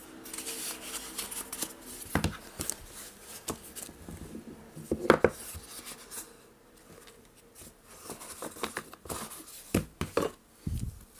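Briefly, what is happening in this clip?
Hands unboxing a wristwatch: a cardboard watch box and its packaging being handled, with rustling and many scattered sharp clicks and taps.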